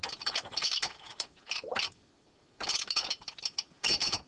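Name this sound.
hand tool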